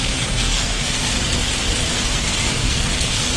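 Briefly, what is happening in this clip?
Inside a car's cabin at highway speed in heavy rain: steady tyre and road rumble on the wet pavement, mixed with rain hitting the roof and windshield.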